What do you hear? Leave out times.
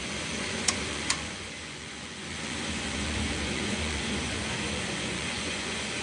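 National NV-G200EM VHS recorder's mechanism running with its video head drum spinning, a steady motor whir.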